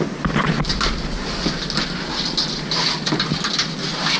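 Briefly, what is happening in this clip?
Irregular footsteps with scattered small knocks and rustles of someone walking in through a doorway and along a hallway.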